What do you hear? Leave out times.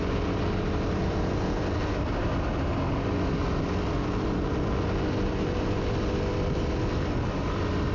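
Trail bike engine running steadily under way, its pitch drifting slowly up and down with the throttle, over a constant haze of wind and tyre noise on a gravel road.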